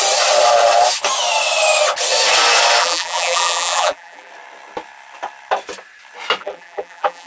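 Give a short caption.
Cordless drill-driver driving screws into pine boards in two runs of short bursts, its motor whine rising and falling as each screw bites. Between and after the runs come scattered knocks and clicks.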